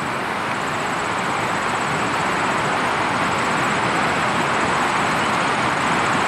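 Steady outdoor background noise, an even hiss that fades in and then holds, with a faint high-pitched insect trill above it.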